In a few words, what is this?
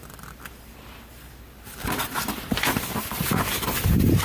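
paper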